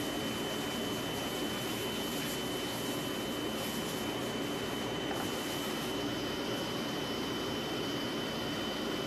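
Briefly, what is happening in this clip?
Shop Sabre 4896 CNC router cutting a melamine-faced sheet: the loud, steady rush of the spindle and router bit with its dust extraction, under one steady high whine.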